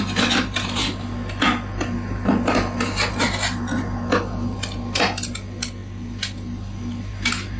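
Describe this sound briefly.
Metal spatulas chopping and scraping a half-frozen coffee ice cream mixture on a frozen steel ice-roll plate: irregular sharp taps and scrapes of metal on metal, coming in bursts, over a steady low hum.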